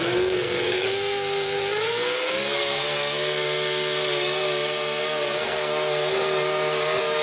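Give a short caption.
Chevrolet Pro Stock 4x4 pulling truck's engine revving up and holding a high, steady pitch at full throttle while dragging the weight sled.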